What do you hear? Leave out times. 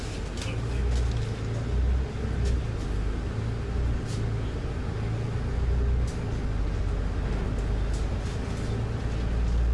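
Solaris Urbino 12 IV city bus running, a steady bed of engine and road noise.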